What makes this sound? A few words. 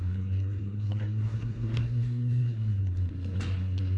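heat pump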